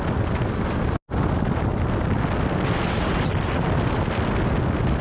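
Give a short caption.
Snowmobile running along a trail at speed, engine and track noise mixed with wind buffeting the microphone.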